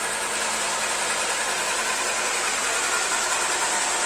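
Steady background hiss with a faint low hum beneath it, unchanging throughout and with no distinct events.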